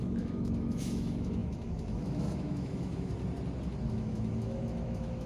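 Bus engine running steadily at low speed, heard from inside the driver's cab, with a short hiss about a second in.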